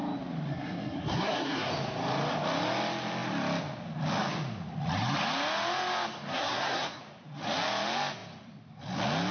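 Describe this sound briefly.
Rock bouncer buggy engine revving hard in repeated rising and falling surges as the throttle is worked on the climb.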